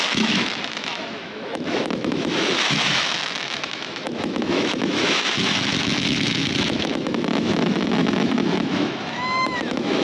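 Fireworks display: aerial shells bursting with sharp bangs and rapid crackling over a steady hiss. A brief rising-and-falling whistle comes near the end.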